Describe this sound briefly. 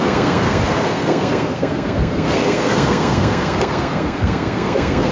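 A sailboat under way: the bow wave is hissing and splashing along the hull in choppy water, with wind buffeting the microphone.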